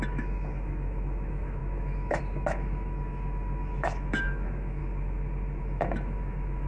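Green chillies dropped one at a time into a plastic blender jar of yogurt and spices, giving about six short, light clicks and taps against the jar at irregular intervals, over a steady low hum.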